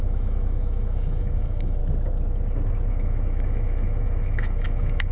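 Fishing boat's engine running steadily, a constant low rumble with a faint hum. A few short clicks come near the end.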